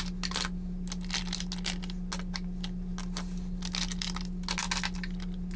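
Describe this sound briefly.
Plastic lip gloss tubes clicking and clattering against each other and the wooden tray as they are picked up and set down, in irregular clicks throughout. A steady low hum runs underneath.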